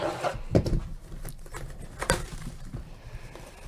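Shrink wrap being cut and peeled off a cardboard trading-card box: soft plastic handling noise with two sharp clicks, one under a second in and one just past two seconds.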